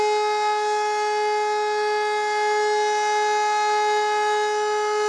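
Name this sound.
siren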